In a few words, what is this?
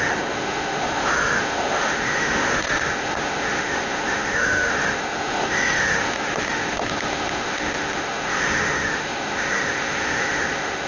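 crow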